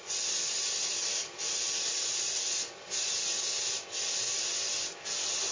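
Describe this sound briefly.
Airbrush spraying paint in repeated bursts of high hiss.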